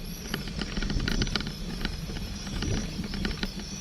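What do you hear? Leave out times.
Bicycle rolling over a bumpy dirt track.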